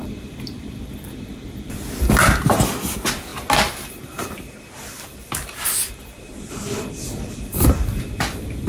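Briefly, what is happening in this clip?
Scattered light knocks and clicks of kitchen items being handled on a counter.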